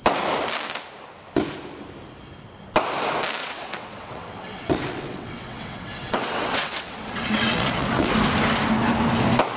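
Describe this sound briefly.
A 500g multi-shot consumer fireworks cake firing.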